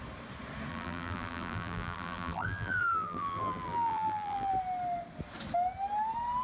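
Fire engine siren starting up about two seconds in. It gives a quick sharp rise, then a slow wail that falls for about three seconds and climbs again, over a steady rumble.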